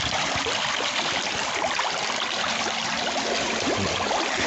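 Tilapia in a floating net cage thrashing at the surface during feeding: a steady, dense patter of many small splashes.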